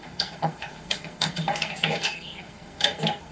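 Key being jiggled in the small lock of a wooden machinist's tool chest: a series of light, irregular clicks and rattles. The key won't turn.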